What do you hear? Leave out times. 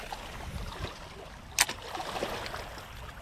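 Small waves lapping and trickling among the shoreline rocks, over a steady low rumble.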